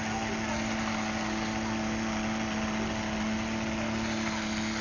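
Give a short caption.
A motor running steadily with a constant hum of several even tones, under a continuous hiss of fire hose water jets spraying onto a burning boat.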